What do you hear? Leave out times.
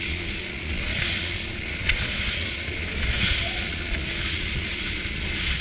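Inflatable boat's outboard motor running at speed, its steady drone stepping up and down in pitch a few times, over the rush of water spray along the hull and wind hiss.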